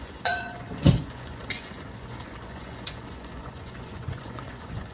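Kitchen handling sounds: a sharp clink that rings briefly about half a second in, a duller knock a moment later, then a few light clicks, over a faint steady background hiss.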